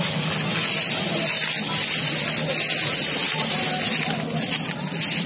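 An engine runs steadily under a loud, rushing hiss that comes and goes in gusts.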